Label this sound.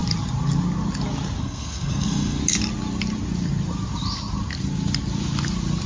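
ambient noise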